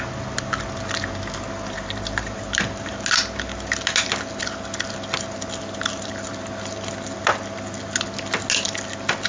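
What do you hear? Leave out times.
Small dog chewing and gnawing a raw meaty bone, with scattered sharp crunches and clicks, over a steady low hum.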